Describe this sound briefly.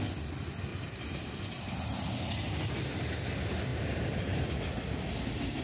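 Freight cars rolling past at trackside: a steady heavy rumble of steel wheels on rail, with the rhythmic clatter of wheels over rail joints.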